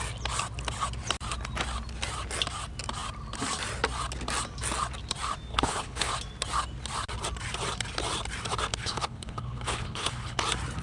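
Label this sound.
julienne peeler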